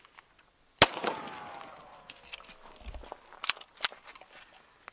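A single shot from a full-auto-converted 1911 .45 ACP pistol about a second in, firing off the one chambered round to clear the gun. Its report rings on and fades over about a second. A couple of sharp metallic clicks from handling the pistol follow a few seconds later.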